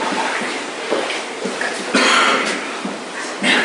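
Handling noise on a handheld microphone: a loud rustle about two seconds in and a shorter one shortly before the end, with faint scattered room sound between.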